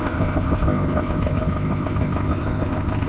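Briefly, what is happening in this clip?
Forklift engine running steadily with a fast, even pulse.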